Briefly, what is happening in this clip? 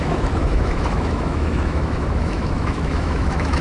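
Steady wash of low sea waves against breakwater rocks, with wind rumbling on the microphone.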